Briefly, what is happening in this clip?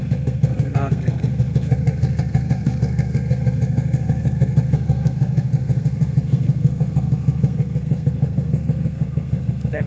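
Car engine running steadily at idle, a low, even throb.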